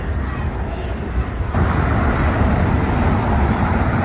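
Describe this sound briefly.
Outdoor street noise with passing traffic.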